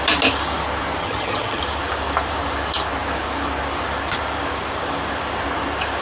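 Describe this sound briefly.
Scattered clicks and taps of hands and a small screwdriver on the plastic housing of a Bluetooth speaker being taken apart.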